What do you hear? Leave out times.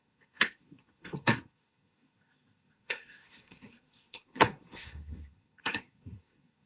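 A pen drawing on a paper journal page on a table: irregular sharp taps and knocks.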